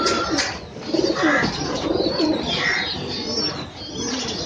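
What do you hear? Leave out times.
Many domestic pigeons cooing, their low coos overlapping and repeating.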